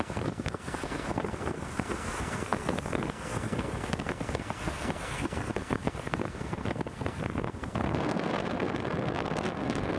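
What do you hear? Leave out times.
Wind buffeting hard on the microphone of a camera on a motorcycle at highway speed, with road and engine noise underneath.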